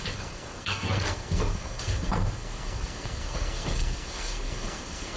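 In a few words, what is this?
handling knocks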